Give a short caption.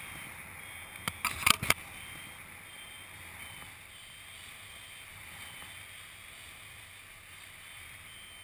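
Wind noise rushing over the microphone of a camera on a paraglider pilot in flight, steady throughout.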